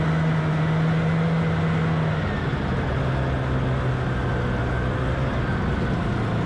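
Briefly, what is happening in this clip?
1979 Scorpion Whip TKX 440 snowmobile's Cuyuna two-stroke twin running under way.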